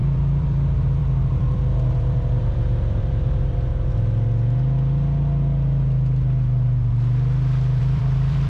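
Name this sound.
UTV engine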